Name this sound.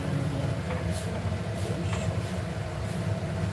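pressure cooker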